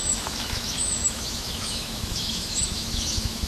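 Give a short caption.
Forest birds chirping and singing in many short high calls throughout.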